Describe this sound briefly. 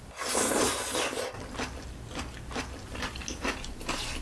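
Close-miked eating sounds: crisp, rapid crunching while chewing a slice of pickled yellow radish (danmuji).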